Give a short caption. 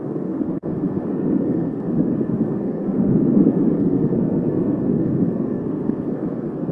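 Thunderstorm noise on an outdoor nest-cam microphone.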